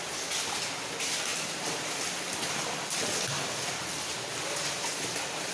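Steady rushing and splashing of water in a mine drainage culvert.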